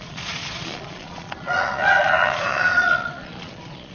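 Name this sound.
rooster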